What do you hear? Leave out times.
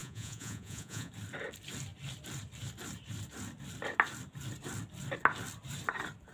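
Stone roller grinding green chillies, ginger and culantro leaves into chutney paste on a flat stone grinding slab (shil-nora).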